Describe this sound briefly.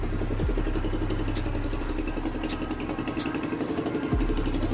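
An engine idling steadily, with the deep, sliding bass notes and sharp claps of a hip-hop beat over it.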